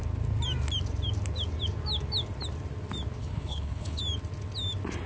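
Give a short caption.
Quail chick peeping.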